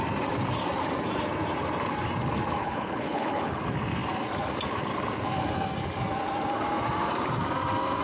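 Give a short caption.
Sur-Ron X electric dirt bike's motor and drivetrain whine, rising and falling in pitch as the bike speeds up and slows, over the rumble of knobby tyres on grass and dry leaves with scattered bumps.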